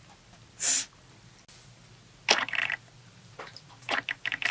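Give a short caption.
Irregular light clicks and taps of people eating a meal by hand, picking up dates, bread and food from a steel tray and handling tea glasses.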